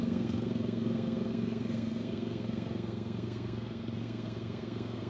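A steady engine drone with a low hum in it, slowly fading.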